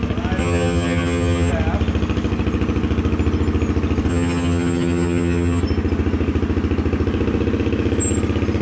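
Off-road vehicle engine running steadily at low throttle with a fast, even pulse, rising slightly in level partway through as the side-by-side crawls up the rock.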